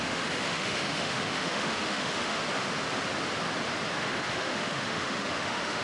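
Ocean surf breaking and washing over the rocks, a loud, steady wash of noise.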